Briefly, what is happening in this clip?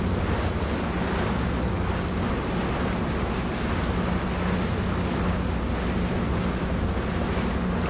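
A moving boat.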